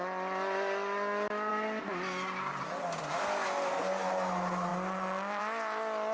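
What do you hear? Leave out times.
Hillclimb race car engines revving hard up through the gears, the pitch climbing and dropping back at each shift, several runs one after another.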